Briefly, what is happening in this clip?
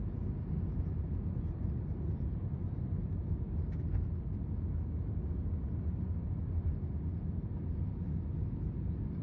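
Airbus A320 jet engines and rushing air heard inside the cabin during takeoff and initial climb: a loud, steady, deep rumble with a rushing hiss over it.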